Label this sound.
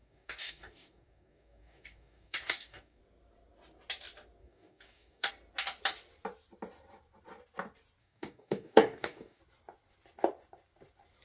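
ratchet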